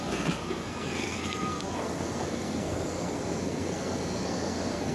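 Steady wind rushing over a body-worn action camera's microphone, with a single sharp knock about half a second in.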